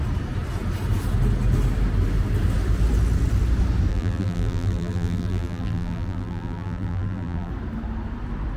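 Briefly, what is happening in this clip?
Tram passing close by.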